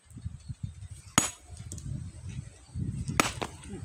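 Two sharp blows of a small sledgehammer on a boulder, about two seconds apart, the second followed by a short ring. The blows split a slab of stone off the rock.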